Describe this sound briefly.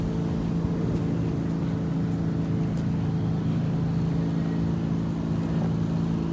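Steady low hum of a running motor, holding one pitch throughout.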